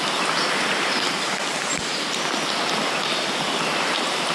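Heavy rain falling on a stream: an even hiss of rain on the water, with scattered sharp ticks of drops striking close by.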